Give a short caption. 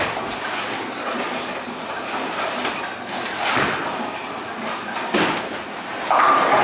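Tenpin bowling alley clatter: a bowling ball rolls down the lane and crashes into the pins, with knocks and further pin crashes from the neighbouring lanes over a steady hall rumble.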